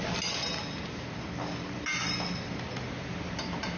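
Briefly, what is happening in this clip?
Pink-painted metal tubes of a knock-down rack clinking against each other as they are handled and fitted together.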